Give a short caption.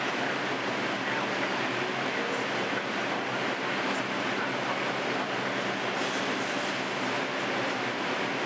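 New York City Subway R142 train noise in an underground station: a steady, loud rumble with a low hum beneath it.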